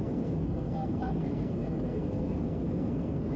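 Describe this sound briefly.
Steady engine drone and rumble heard inside the cabin of an Airbus A319 on the ground, holding an even level with no rise in pitch.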